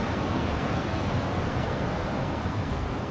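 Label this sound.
river rapids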